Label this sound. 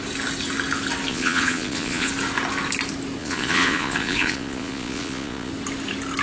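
pouring water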